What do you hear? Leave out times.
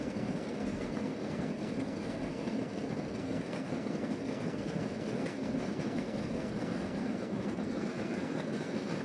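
Rail vehicle rolling steadily along the track: a continuous wheel-on-rail rumble with faint clicks from the rails.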